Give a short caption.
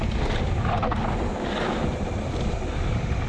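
Mountain bike riding a downhill trail: wind buffeting the microphone over tyre noise on dirt, with scattered knocks and rattles from the bike.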